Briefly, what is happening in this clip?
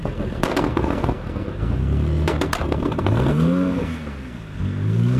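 Turbocharged Lexus SC300 revving on the line, alongside a tuned Porsche 991 Turbo. After a steady idle it gives a run of sharp pops and bangs typical of anti-lag.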